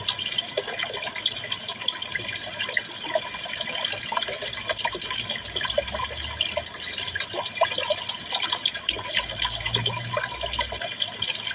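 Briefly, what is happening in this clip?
Aquarium water trickling and splashing steadily, with many small drip-like plinks.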